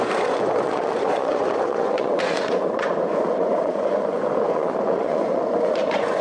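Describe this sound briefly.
Skateboard wheels rolling over paving, a steady rough rumble, broken several times by sharp clacks of the board hitting the ground.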